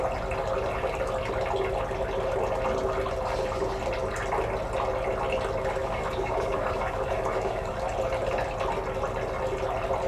berlin, pflügerstraße: gully - the city, the country & me: gully
the city, the country & me: august 20, 2010